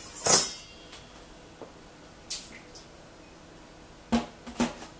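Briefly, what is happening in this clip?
A drinking glass of water being lifted off a coffee machine's metal drip-tray grille.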